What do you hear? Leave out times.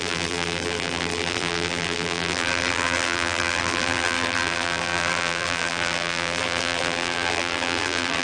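Diesel engine of a Mercedes-Benz OF 1318 city bus running steadily under way.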